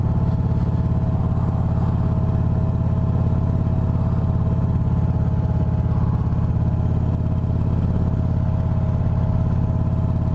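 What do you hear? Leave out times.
Motorcycle engine running steadily at a slow, even cruise, with a constant low hum and road and wind noise.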